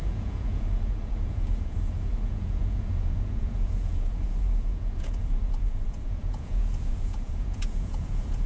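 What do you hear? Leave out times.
Steady low rumble of a car on the move, engine and road noise together.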